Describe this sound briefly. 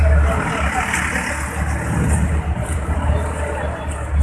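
Motor vehicle engine running at low speed with a steady low rumble, heard from the vehicle itself, under general street noise.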